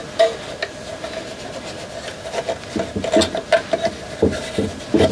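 Light knocks, clicks and rubbing from hands working a wooden bookbinding sewing frame, with its linen tapes and brass sewing keys. There are a couple of sharp clicks at first, then a busier run of small knocks in the second half.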